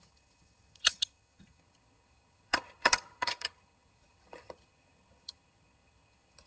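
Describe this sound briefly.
A few sharp clicks and knocks over quiet room tone.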